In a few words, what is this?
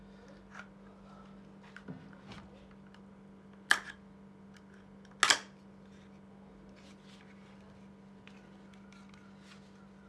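battery pack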